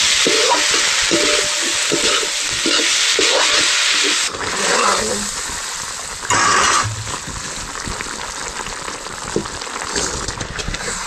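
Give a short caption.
Food sizzling as it fries in hot oil in a pan, with a spoon repeatedly scraping and knocking against the pan as it is stirred.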